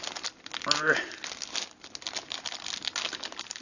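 Thin clear plastic bag crinkling and crackling as it is handled and pulled open with the fingers, in quick irregular bursts.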